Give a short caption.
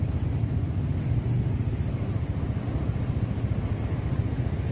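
Steady rumble of slow traffic, cars and motorbikes driving through floodwater on a city road.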